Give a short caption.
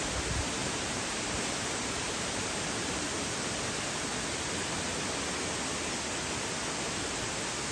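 Steady rush of water from Mantayupan Falls pouring into its pool: an even, unbroken hiss of falling water.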